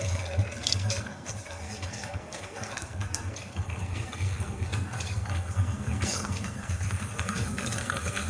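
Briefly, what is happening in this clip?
Battery-powered toy train on plastic track: the small motor hums steadily and the wheels clatter and click along the rails.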